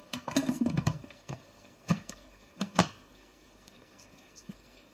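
Wonderchef Nutri-Pot electric pressure cooker lid being handled and adjusted by hand: a spell of clicks and knocks in the first second, then three sharp clicks around the middle.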